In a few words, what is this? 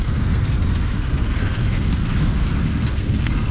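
vehicle engine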